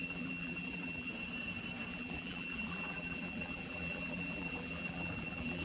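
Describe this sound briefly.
Insects droning with a steady high-pitched whine over a low rumbling background noise, with a few short falling chirps.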